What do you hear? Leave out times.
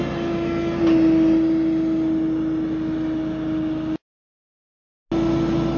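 Billy Goat P2000 stand-on leaf blower running steadily, an engine and fan drone holding one pitch.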